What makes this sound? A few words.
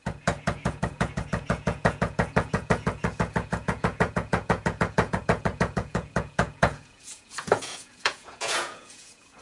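mallet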